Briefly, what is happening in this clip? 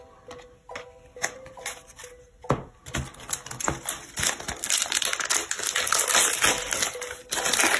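A foil-lined Upper Deck hockey card pack crinkling and tearing open by hand.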